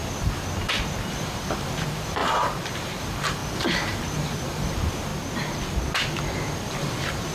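Hands and feet landing on a thin exercise mat over concrete during lateral jumping burpees: three sharp slaps about two and a half seconds apart, one per repetition, with a few softer noises between them.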